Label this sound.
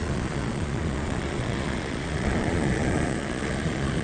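ocean waves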